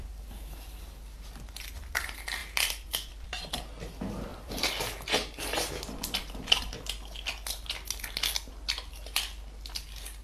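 Shell of a large boiled prawn being cracked and peeled apart by hand: an irregular run of crackling, tearing clicks.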